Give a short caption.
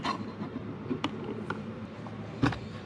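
Steady low hum with about five sharp clicks and knocks.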